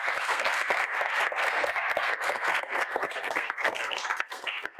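Audience applauding: many hands clapping densely, thinning out and dying away near the end.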